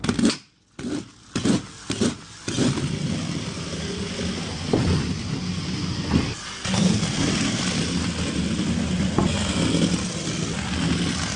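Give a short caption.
Two VTech Switch & Go Dinos Turbo toy cars being pushed forward over and over on a tile floor to spin up their back wheels, a quick run of scraping strokes.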